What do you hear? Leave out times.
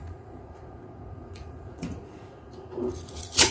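Freshly 3D-printed plastic parts being pried and snapped off a 3D printer's build plate.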